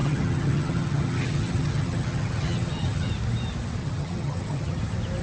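Ducklings peeping faintly: a quick run of about four short high peeps near the middle and a few fainter ones near the end, over a steady low hum.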